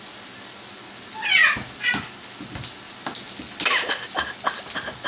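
Two cats play-fighting after catnip. About one and a half seconds in, a short falling meow-like call, then scuffling and one sharp knock about three and a half seconds in, the loudest sound.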